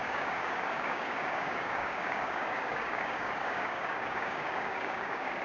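Large audience clapping together, a dense steady applause that sets in at once and begins to thin near the end.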